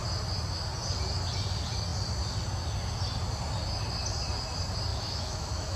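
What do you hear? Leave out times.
Steady insect chorus, a high pulsing buzz, over a low rumble.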